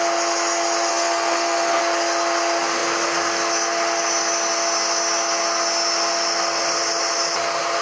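CNC router spindle running at high speed with a small end mill cutting thin metal sheet: a steady whine made of several held tones over an even hiss. The hiss includes an air jet blowing the chips off the cut.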